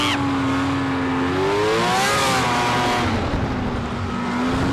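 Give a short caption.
Snowmobile engine running under way, its pitch rising and falling again and again as the throttle opens and eases.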